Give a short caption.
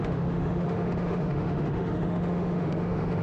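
Motorcycle engine running steadily at road speed, heard from on the bike, with rushing noise from the ride over the microphone.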